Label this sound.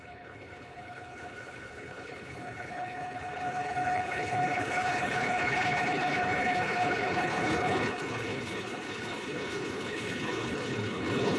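freight train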